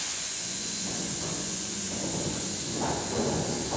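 Steady, fairly loud hiss with a faint low hum, joined by irregular bursts of sound about three seconds in.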